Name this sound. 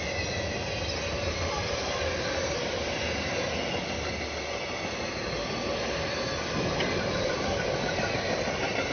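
freight train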